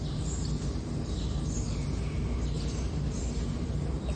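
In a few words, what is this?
bird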